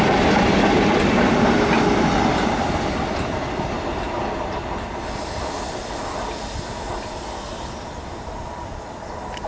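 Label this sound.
train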